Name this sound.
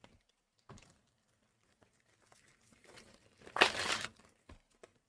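card pack wrapper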